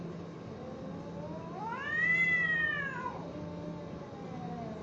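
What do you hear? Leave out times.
Two cats caterwauling at each other in a standoff: threat yowling before a fight. There are three long howls that rise and fall in pitch.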